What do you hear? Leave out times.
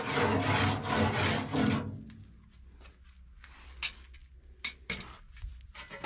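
Metal scraping tool rasping against the inside of a solid-fuel central-heating boiler, scraping off built-up ash, in long back-and-forth stretches.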